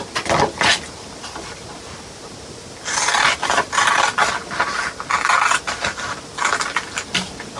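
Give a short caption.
Scissors snipping through Chalk Couture transfer sheets in a run of short cuts.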